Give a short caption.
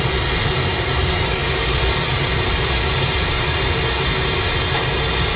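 Glassworking bench torch burning with a steady rushing flame noise, strongest in the low end, while a glass tube is turned in the flame.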